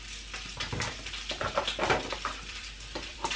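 Food frying in a pan on a gas hob: a steady sizzle with irregular crackles and pops.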